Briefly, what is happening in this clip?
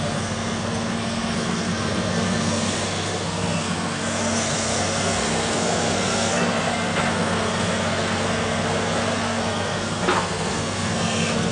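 Matador crawler excavator's diesel engine running steadily under load as it digs and swings.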